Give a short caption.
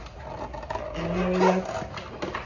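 Scattered clicks, knocks and rustling of items and packaging being handled and rummaged through.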